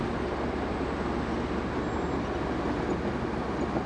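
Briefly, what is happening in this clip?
Bulldozer's heavy diesel engine running under load with its steel tracks clanking, a faint wavering squeal above the engine.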